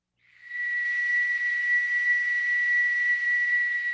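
A single high, breathy whistle note, starting about half a second in and held steady, with a lot of airy breath noise around it.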